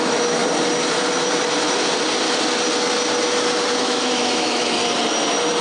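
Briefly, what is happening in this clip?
Hoover PowerScrub XL Pet carpet cleaner running over carpet, its suction motor a loud, steady whine.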